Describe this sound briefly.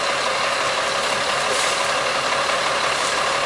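A WhiteGMC Amrep automated side-loader garbage truck's diesel running at high revs, its pitch rising and falling, while the arm dumps a cart.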